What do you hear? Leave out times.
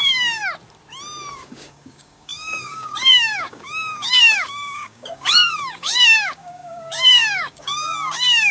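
Kittens meowing over and over.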